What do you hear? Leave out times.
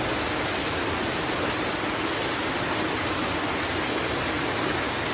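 Rushing water of a small cascade pouring over boulders into a rocky stream pool, a steady, unchanging rush.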